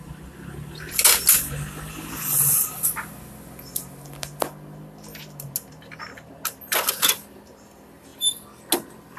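Plastic and metal clicks and clunks from a Canon imageRUNNER photocopier's levers, knobs and slide-out unit being worked by hand to get at jammed paper, with a rustling slide about 2.5 s in. The loudest is a double clack about 1 s in, and a faint low hum fades out about 5.5 s in.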